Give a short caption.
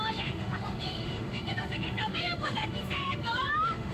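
A tractor's engine drones steadily, heard from inside its cab, under women talking all the way through.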